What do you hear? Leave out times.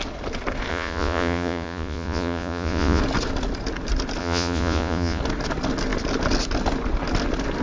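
Mountain bike being ridden down a rocky dirt singletrack: steady tyre noise over dirt and loose rocks, with the bike rattling and clicking over the bumps.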